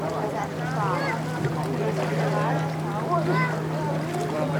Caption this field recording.
Plage de Caliete - Javea - Espagne, Ambiance. ZOOM F3 + AKG C451B